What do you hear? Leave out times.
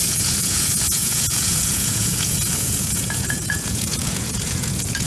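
Bacon sizzling and frying in a cast-iron skillet over a small wood fire, a steady hiss with a few sharp clicks.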